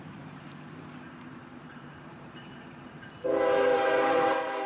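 Diesel locomotive air horn of an approaching freight train led by Kansas City Southern units: one loud blast of about a second and a half, starting suddenly about three and a half seconds in. A low steady rumble lies under it.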